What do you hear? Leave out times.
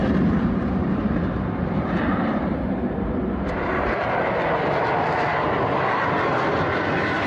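Fighter jet flying past overhead: loud, steady jet engine noise.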